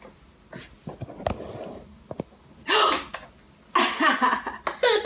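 A few soft clicks, then breathy bursts of laughter and gasps, and a baby's high-pitched vocalising near the end.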